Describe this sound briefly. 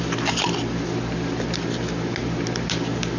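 Scattered plastic clicks and taps from a Sharp GZ200 mobile phone being handled and its back cover taken off to reach the battery, over a faint steady low hum.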